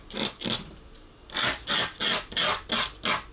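Craft knife blade scratching across the surface of watercolour paper in short strokes, scraping out sparkles of light in the painted water. A few scratches, a pause of about a second, then a quicker run of about eight.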